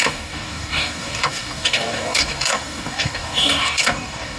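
Irregular sharp metallic clicks and clinks from work at a hydraulic hose crimping machine's die head, over a low steady hum.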